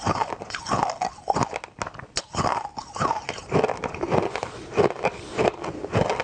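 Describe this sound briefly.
Close-miked crunching and chewing of small hard candies: a rapid, irregular run of sharp cracks and crunches.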